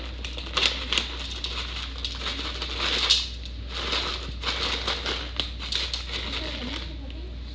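Plastic pouch of dried cranberries and sunflower kernels crinkling as it is shaken over a salad, with many small irregular ticks as the seeds and fruit fall onto the leaves.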